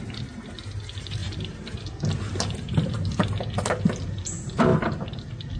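Kitchen clatter at a cooking pot: a few scattered light clicks and knocks, then one sharp, much louder knock about five seconds in.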